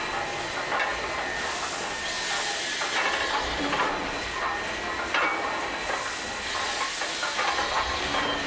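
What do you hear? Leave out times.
An 1885 Gimson compound beam steam engine running slowly.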